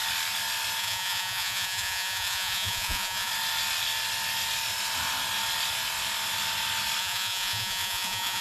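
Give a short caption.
Cordless electric pet clippers running steadily with a constant hum while clipping an Airedale terrier's coat. There are a few soft low knocks along the way.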